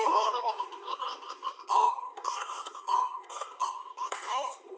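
A baby laughing in a run of short, repeated giggles.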